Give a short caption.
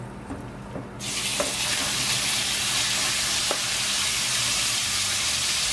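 Raw chicken breast pieces frying in hot oil in a stainless steel pan.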